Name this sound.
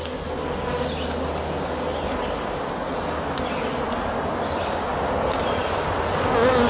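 bees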